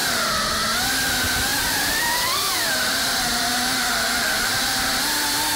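GEPRC Cinelog 35 FPV drone's four brushless motors and propellers buzzing loudly in flight, their pitch dipping and rising with the throttle and sweeping up briefly about two and a half seconds in, over a steady hiss.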